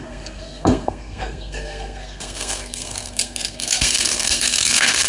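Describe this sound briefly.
Crinkling and tearing noise in three bursts.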